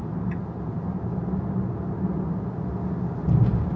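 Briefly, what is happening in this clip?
Car driving on a city road: a steady low rumble of road and engine noise.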